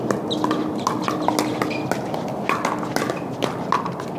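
Scattered short pops of pickleball paddles striking the plastic ball, coming irregularly, several close together at times, each with a brief hollow ring.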